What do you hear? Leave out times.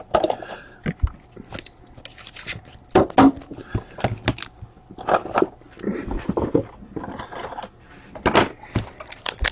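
Trading cards and their foil pack wrappers being handled.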